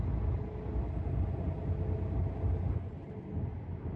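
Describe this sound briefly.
Tractor-trailer truck driving along a road.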